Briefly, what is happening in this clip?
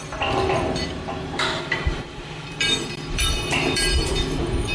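Metal-on-metal clanks and clinks of structural steel being worked at a beam-to-column connection, a handful of irregular strikes that each ring briefly.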